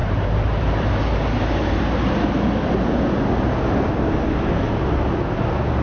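Tanker truck overtaking close alongside a bicycle, a steady heavy rumble of engine and tyres.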